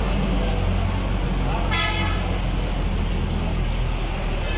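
Street traffic: a steady low engine rumble, with one short vehicle horn toot about two seconds in.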